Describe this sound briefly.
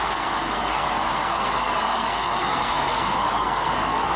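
Diesel engines of a dump truck reversing and a Volvo excavator standing by, heard as a steady engine drone.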